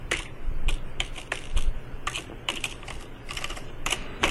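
Typing on a computer keyboard: a string of irregular, separate keystrokes, about three a second, fairly faint.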